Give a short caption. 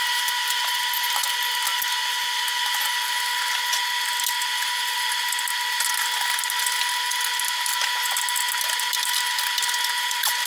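Small clicks and taps of a screwdriver and sheet-metal parts as the gas water heater's flame sensor and burner access cover are screwed back in place, over a steady high-pitched whine and hiss.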